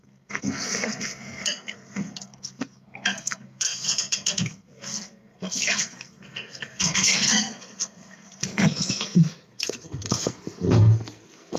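A metal spoon clinks and scrapes in a bowl of Cinnamon Toast Crunch cereal, mixed with close, crunchy chewing of the cereal in irregular bursts.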